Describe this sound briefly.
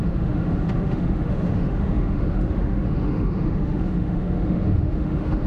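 Toyota 4Runner driving at a steady pace: a constant engine hum with road noise, unchanging throughout.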